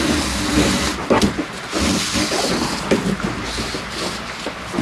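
Braided Dyneema line being pulled through its own weave and dragged over a wooden tabletop: soft rustling and scraping of the rope, with a few light knocks about a second in, at about three seconds and near the end.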